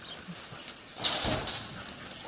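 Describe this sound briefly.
Sheep jostling at a shed door while being hand-fed.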